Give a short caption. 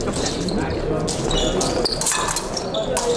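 Fencers' footwork on the piste: repeated short thuds and taps of shoes as they advance and retreat, with a few sharper clicks. There is a murmur of voices from the hall underneath.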